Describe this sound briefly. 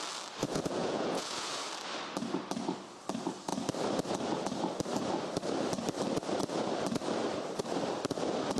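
Stienen Future Aurora consumer firework cake firing a rapid, dense barrage of shots and bursts.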